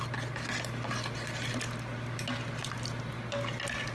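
A steel ladle stirring a thin lentil-and-vegetable stew in a stainless steel Instant Pot inner pot. Light scraping and small clinks of the ladle against the pot, with a few sharper knocks in the second half.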